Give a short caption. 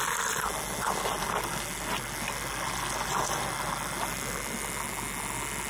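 MESOCO handheld cordless milk frother whirring as its small battery motor spins the wire whisk in a glass of coffee, churning and swishing the liquid.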